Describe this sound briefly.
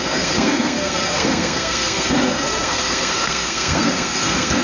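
Nickel Plate Road No. 765, a 2-8-4 Berkshire steam locomotive, moving slowly with loud steam hiss and slow, even exhaust chuffs.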